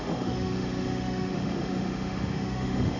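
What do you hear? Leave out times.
Motorcycle engine running steadily while riding along a road, an even hum with no change in pace.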